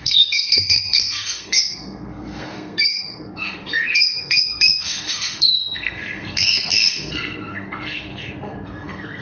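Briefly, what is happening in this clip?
Rosy-faced lovebird calling.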